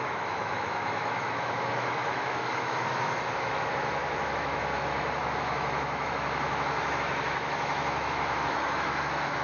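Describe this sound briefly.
KiHa 40 diesel railcar under way.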